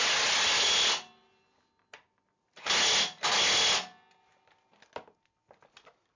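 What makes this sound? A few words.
impact wrench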